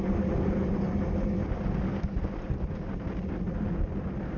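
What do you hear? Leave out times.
Bicycle rolling at speed on asphalt, heard from a camera mounted on its rear rack: a steady rush of wind and tyre noise with a low, steady hum.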